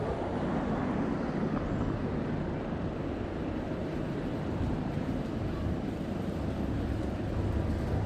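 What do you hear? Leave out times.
Busy city street ambience: a steady rumble of road traffic with passersby talking.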